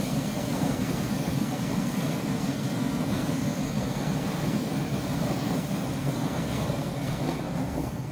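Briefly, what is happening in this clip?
A train passing close by on the rails.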